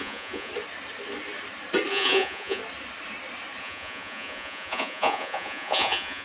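A steel pot lid being gripped with metal pot tongs and lifted off a steel cooking pot, giving a few clattering metal knocks that ring briefly, the loudest about one and a half seconds in and again near the end, over a steady low hiss.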